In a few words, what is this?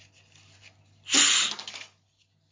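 breath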